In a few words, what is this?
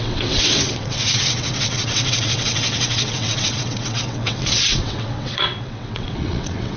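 food serving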